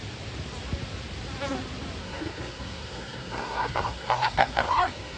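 Green parakeets calling: a faint raspy call about one and a half seconds in, then a quick run of loud, harsh calls between three and a half and four and a half seconds in, the last one falling in pitch.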